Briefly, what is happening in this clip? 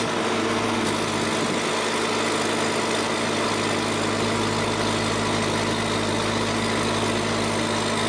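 MAN 480 hp truck engine running steadily, the engine that drives a drum wood chipper.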